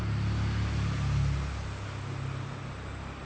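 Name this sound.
rumble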